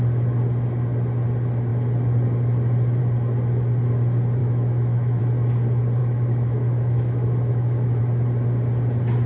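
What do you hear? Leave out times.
Microwave oven running with a steady low hum. A few light knocks.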